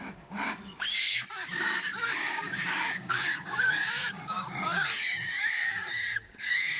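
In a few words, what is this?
animal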